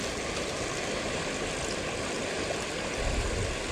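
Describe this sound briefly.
Shallow stream rushing steadily over stones.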